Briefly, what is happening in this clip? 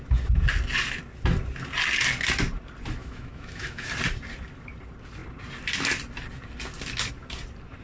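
Fresh sweetcorn being husked by hand: the green husks tear and rustle in irregular bursts as they are stripped from the cobs, with an occasional sharp knock.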